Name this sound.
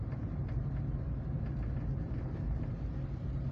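car horn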